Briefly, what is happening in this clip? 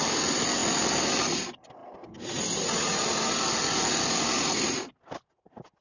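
Wood-Mizer LT15 Wide band sawmill with an 11 kW electric motor, its band blade cutting lengthwise through a log. The cutting comes in several loud stretches that start and stop abruptly. Between them is a quieter stretch of scattered clicks and a faint hum.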